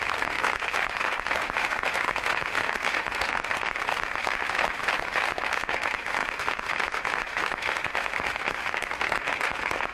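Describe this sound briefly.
Audience applauding.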